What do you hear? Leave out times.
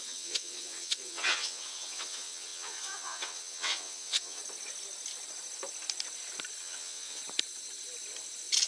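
Steady high-pitched insect chorus of the rainforest, with scattered sharp clicks and taps throughout.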